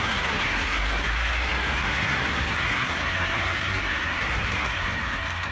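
OO gauge model trains running on the layout's track: a steady rushing rumble of wheels on rail with a low motor hum, fading out near the end.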